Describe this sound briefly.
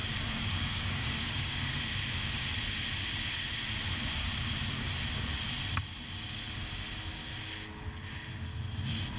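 Engine of a 2001 Yamaha GP1200R WaveRunner (two-stroke triple) running steadily at speed, a loud, even high-pitched drone mixed with water rush.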